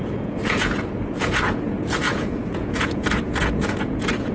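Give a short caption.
Kitchen knife chopping spring onions finely on a wooden cutting board.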